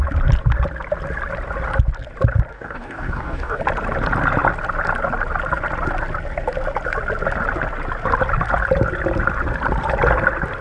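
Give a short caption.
Muffled water noise picked up by a camera held under the surface: a steady gurgling rush of water over the housing. It starts suddenly as the camera goes under.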